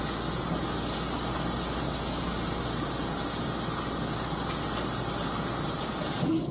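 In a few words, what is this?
faucet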